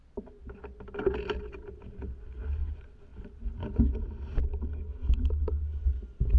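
Mountain bike riding over a gravel track: uneven wind rumble on the camera microphone, with frequent clicks and rattles from the bike and its tyres on the gravel.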